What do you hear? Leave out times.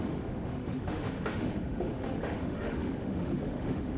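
Running noise of a passenger train coach moving along a station platform, heard from its open doorway: a steady rumble with irregular clacks of the wheels over rail joints and a faint steady hum underneath.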